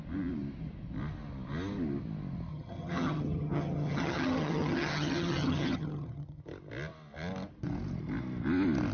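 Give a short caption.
Dirt bike engine being ridden hard around a supercross track, its revs rising and falling again and again as the throttle is opened and shut through the jumps.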